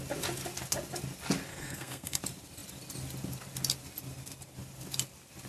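Sausages cooking on a grill grate over an open flame: faint, scattered crackles and pops at irregular intervals.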